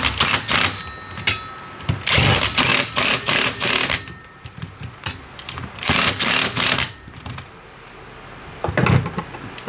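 Rapid clicking in four short bursts, a hand tool tightening the housing bolt on a grinder chainsaw attachment.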